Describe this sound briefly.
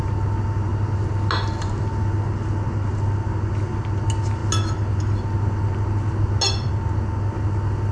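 Metal fork and knife clinking and scraping on a ceramic plate as food is cut and picked up. There are a few sharp clinks spread out.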